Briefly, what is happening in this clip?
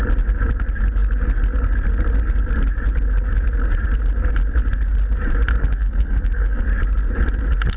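Mountain bike climbing a gravel road, heard through a bike-mounted action camera: a steady, loud rumble with small crackles and clicks from the tyres and the camera mount throughout.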